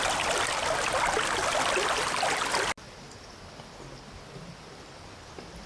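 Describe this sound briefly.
A shallow river running over stones.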